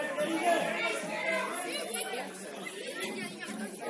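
Several voices calling and talking over one another, from football players on the pitch and spectators at the rail, with no single voice standing out.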